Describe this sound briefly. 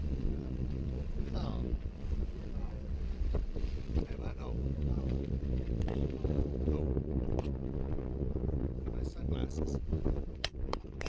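Wind buffeting the camera microphone on a moving motor boat, over the steady hum of the boat's engine.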